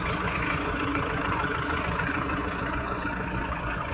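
Tractor's diesel engine running steadily under load as it hauls an overloaded sugarcane trolley.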